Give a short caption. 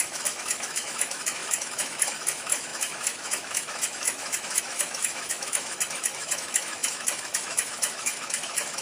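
Fast, even mechanical ticking that runs on steadily, like a running clockwork movement.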